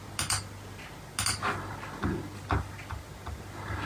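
Several faint clicks on a computer keyboard, some in quick pairs, as the on-screen view is zoomed in.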